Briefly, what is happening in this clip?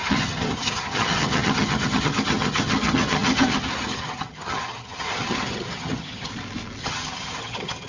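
Soaked, mushy soap and foam being squeezed and kneaded by hand, a wet crackling squish that comes in waves.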